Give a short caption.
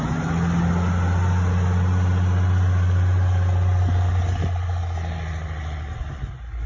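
First-generation Dodge Ram's 5.9 L Cummins inline-six turbo diesel running while the truck plows snow.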